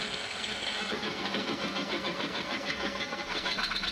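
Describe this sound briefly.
Cordless drill boring a 3/8-inch hole through the steel frame rail of a Ram 2500 pickup, enlarging a pilot hole. After a brief trigger pull.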